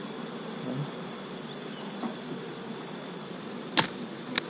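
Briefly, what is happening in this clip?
Honey bees buzzing around an open hive, a steady hum.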